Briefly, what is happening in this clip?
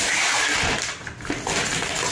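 Rustling and crinkling of plastic packaging, with a few light clicks and knocks, as a laptop is unwrapped and handled.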